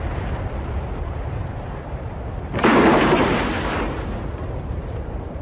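A steady low rumble, then about three seconds in a sudden loud explosion that dies away over a second or so.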